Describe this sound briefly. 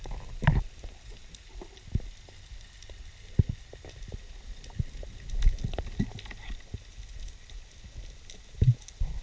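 Underwater sound picked up by a submerged camera: a dull rumble of moving water with irregular low knocks and clicks.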